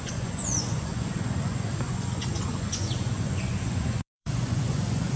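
Outdoor ambience: a steady low rumble under a thin, high, steady tone, with a single bird call falling in pitch about half a second in and a few faint ticks. The sound cuts out completely for a moment near the end.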